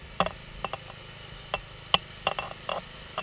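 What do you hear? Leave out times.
Radio-controlled lawn mower's engine idling steadily in the distance.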